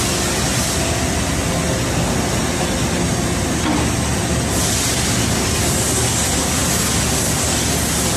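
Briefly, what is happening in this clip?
Steady industrial hum and hiss of a machine shop floor.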